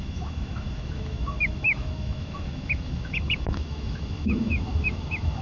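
Duckling peeping: about nine short, high peeps, some single and some in quick runs, over a low steady background. A single sharp click about three and a half seconds in is the loudest sound.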